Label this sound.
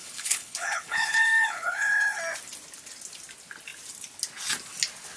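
rooster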